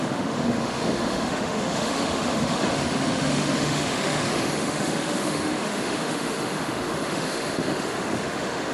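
Road traffic going by close on a city street: a container lorry and then a car pass over a steady roar, with a faint high whine rising and falling through the middle.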